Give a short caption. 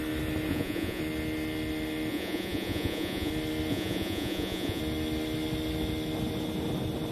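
A Johnson 15 hp two-cylinder two-stroke outboard runs at a steady speed under way, with water rushing past the hull. The engine is on a test run after a new water pump was fitted.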